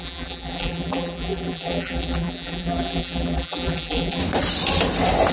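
A spatula stirring powdered milk in ghee in a pan on a low flame, scraping and knocking against the pan with a few scattered sharp clicks while breaking up small lumps, over a low steady hum.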